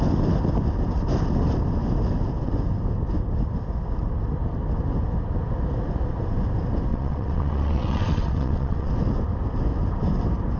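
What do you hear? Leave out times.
Steady rush of wind and tyre noise from a car driving at road speed, heaviest in the low end.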